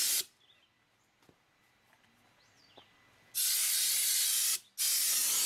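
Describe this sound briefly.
Homemade venturi spray gun, a compressed-air blow gun drawing paint up a pen tube from a plastic cup, fired in repeated bursts of loud air hiss as it sprays.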